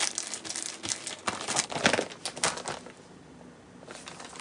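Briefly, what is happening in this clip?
Plastic cling wrap and a zip-top freezer bag crinkling and rustling as a portion of ground meat is wrapped and bagged.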